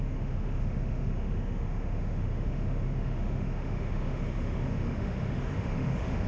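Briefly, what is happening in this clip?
Small single-engine propeller plane running at takeoff power, heard from inside the cabin: a loud, steady engine-and-propeller drone with a low hum, through the ground roll on a grass strip, lift-off and climb.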